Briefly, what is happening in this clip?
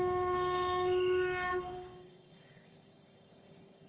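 An intro sound: a swelling rumble.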